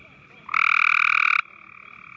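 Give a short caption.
Male gray tree frog giving its breeding call.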